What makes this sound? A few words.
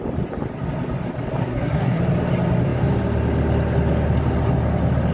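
excavator engine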